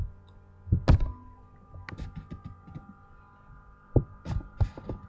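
Handling noise near the microphone: a few short knocks and thumps, the loudest about half a second in, with lighter clicks and taps after it as the spoon and food are passed over.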